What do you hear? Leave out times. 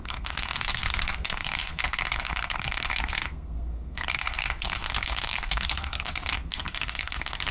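Fast typing on a Wuque Mammoth75 mechanical keyboard with KTT Kang switches, a PE film sheet and GMK keycaps: a dense stream of keystroke clacks.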